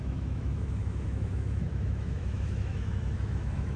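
Motor vehicle running with a steady low rumble.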